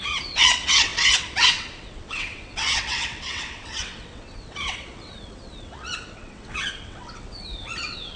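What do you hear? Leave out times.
Parrots calling.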